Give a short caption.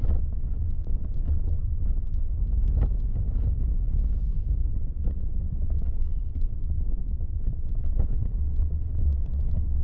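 Car rolling slowly over an unpaved gravel lot, heard from inside the cabin: a steady low rumble of tyres and road with many small clicks and pops of stones under the tyres.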